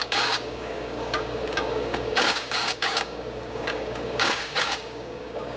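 Hand ratchet clicking in several short spells as the 10 mm bolts holding an engine oil level sensor in the oil pan are worked loose, over a steady low shop hum.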